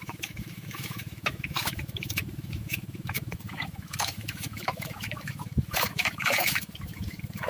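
Sea water sloshing and trickling against the hull of a small outrigger boat, with scattered short rustles and clicks as a bundle of dry fronds is handled, a few of them louder near the end.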